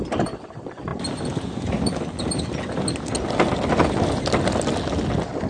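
Motorbike riding over a rough gravel track: irregular rattling, knocking and crunching of tyres on stones.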